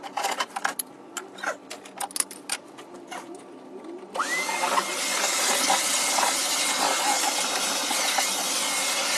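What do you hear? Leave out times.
Hand work on wooden parts, with scattered clicks, knocks and short scraping sounds.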